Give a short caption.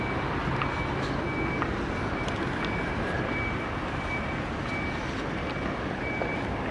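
Urban road traffic at a signalled junction. For the first part a faint high beep repeats steadily.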